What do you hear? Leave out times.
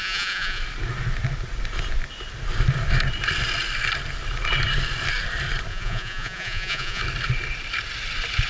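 Axial Yeti Score RC trophy truck's electric motor and drivetrain whining as it drives through snow, with low thumps underneath.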